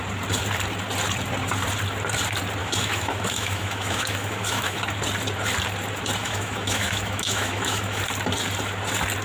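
A hand squishing and turning raw chicken pieces in a wet yogurt-and-spice marinade in a stainless steel bowl: irregular wet squelches and small clicks, over a steady low hum.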